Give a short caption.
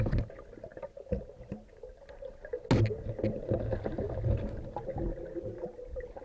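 Muffled underwater sound of water moving around a submerged microphone, with sharp knocks and clunks.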